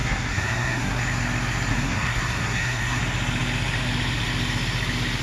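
Fire engine's engine running steadily at the pump while it feeds the hose lines: a continuous low drone with a low tone pulsing about twice a second.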